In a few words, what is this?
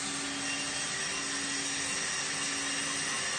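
hydraulic press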